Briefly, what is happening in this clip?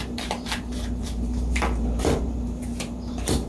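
A tarot deck being shuffled by hand: a run of soft card clicks and slaps.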